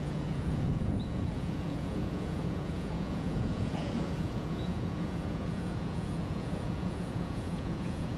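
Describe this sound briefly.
Panama Canal lock towing locomotives (mules) running on their track beside a ship in the lock: a steady rumble with a low hum.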